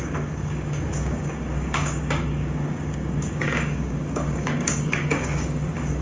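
Bolts being screwed by hand into an office chair's backrest bracket: a handful of short, irregular clicks and ticks from the tool and metal parts, over a steady low hum.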